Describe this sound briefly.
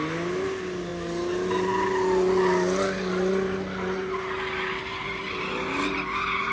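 A car spinning donuts.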